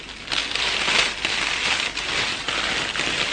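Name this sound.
tissue paper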